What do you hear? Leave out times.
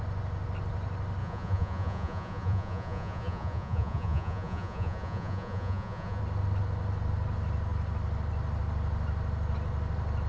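Scania R143E500's 14-litre V8 diesel pulling steadily at motorway cruising speed, heard from inside the cab as a deep, even drone.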